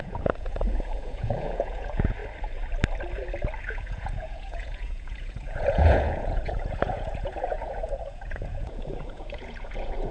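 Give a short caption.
Muffled underwater sound of water moving and bubbling around the camera, with many small clicks and crackles.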